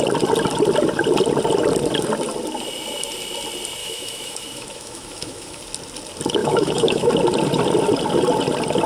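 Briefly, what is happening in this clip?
A scuba diver breathing through a regulator underwater in slow, regular cycles.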